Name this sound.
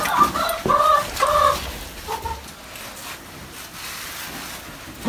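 chicken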